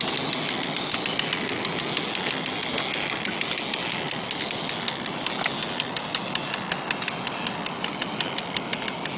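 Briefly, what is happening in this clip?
Geared K'nex motor drive and paddle wheel of a homemade RC paddle steamer running.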